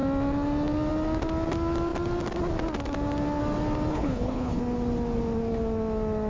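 Kawasaki Z900's 948 cc inline-four engine pulling hard at speed, its pitch climbing steadily for about three seconds, stepping down with an upshift about four seconds in, then easing slightly, with a low wind rush underneath.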